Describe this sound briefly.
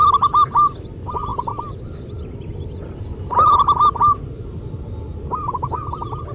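Zebra doves (perkutut) cooing.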